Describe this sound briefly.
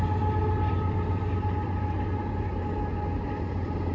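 Freight train rolling past with its mid-train distributed-power unit, a CP AC4400CWM diesel-electric locomotive, running among the loaded grain hopper cars: a steady low engine hum under wheel-and-rail noise, with a sustained high tone that sinks slightly in pitch. The sound slowly gets quieter as the locomotive moves on.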